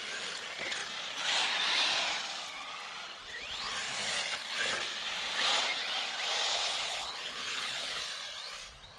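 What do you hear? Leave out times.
Traxxas Slash 4x4 RC truck with a Hobbywing 3660 3200KV brushless motor, driven hard on sand and gravel. The motor whine rises and falls in pitch with repeated bursts of throttle, over the hiss of tyres spraying loose sand.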